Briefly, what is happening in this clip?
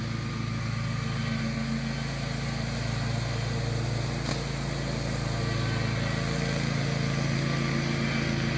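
Toro zero-turn riding mower's engine running steadily under load as it cuts grass, with a slight rise and fall in level as the mower turns.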